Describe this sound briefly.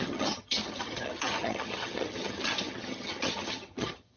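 Manual die cut machine being cranked to cut a die through vellum: irregular clicking and rattling as the plate sandwich rolls through.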